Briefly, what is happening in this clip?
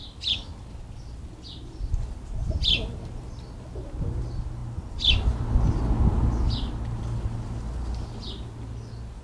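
House sparrows chirping: faint, short single chirps repeated at irregular intervals, a few of them louder, over a faint low rumble.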